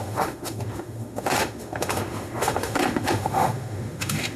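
Irregular hard plastic clicks and knocks as the black motor top of an electric food chopper is set onto its bowl and fitted in place, the loudest knock about a second in. The chopper's motor is not running.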